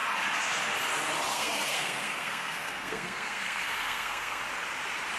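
Steady road traffic noise, with two louder swells in the first two seconds as vehicles pass.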